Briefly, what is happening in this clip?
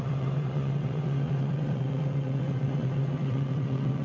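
Combine harvester cutting wheat, heard from inside its cab.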